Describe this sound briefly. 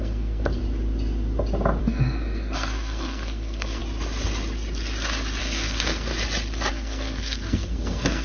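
Bubble wrap and plastic packaging crinkling and rustling as miniatures are unwrapped by hand, with scattered light clicks of small miniature pieces being set down on the table.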